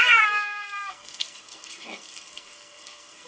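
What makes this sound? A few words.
cat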